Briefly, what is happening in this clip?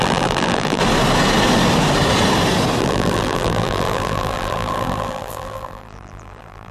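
A Class 66-hauled freight train passing at speed, its wagons rumbling and clattering along the track.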